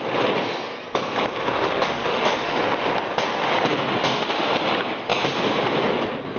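Fireworks and firecrackers going off all around: a continuous dense crackle with sharp bangs about once a second or more, including a rocket bursting overhead.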